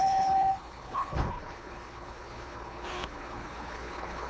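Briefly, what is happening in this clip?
Train door chime inside a Kobe Electric Railway car.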